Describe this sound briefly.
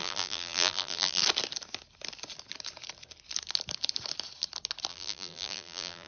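Foil wrapper of an Illusions football trading card pack crinkling and tearing as it is opened.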